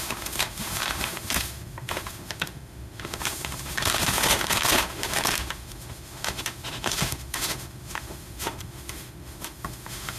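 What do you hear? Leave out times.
Brown paper bag crinkling and rustling in irregular bursts, separated by quiet gaps, as a kitten pounces on it, claws it and bites it.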